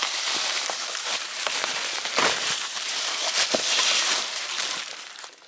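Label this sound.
bubble wrap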